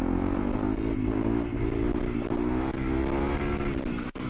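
Fuel-injected single-cylinder dual-sport motorcycle engine under way, its pitch rising just after the start and then holding steady at a cruising pace, with wind rumble on the microphone.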